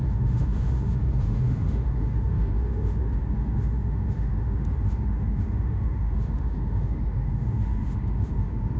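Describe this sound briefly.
Cabin noise aboard a Boeing 737 MAX 8 rolling along the runway after landing: a loud, steady low rumble from the wheels and airframe, with a steady whine from the CFM LEAP-1B engines.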